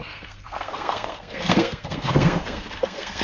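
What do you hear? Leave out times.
Shallow muddy water splashing and sloshing in irregular bursts as a person wades and moves through it.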